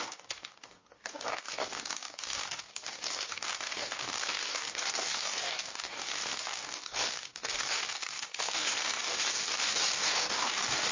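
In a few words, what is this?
plastic bag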